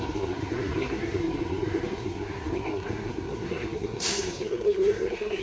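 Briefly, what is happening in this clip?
A 12-coach electric multiple unit train running away along the track, its steady hum and rumble fading as it recedes, with birds chirping throughout.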